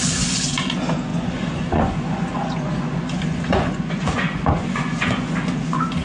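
Kitchen tap running, shut off about half a second in, then scattered light clacks of a spatula stirring raw chicken wings in a plastic bowl, with rustles of paper being handled, over a steady low hum.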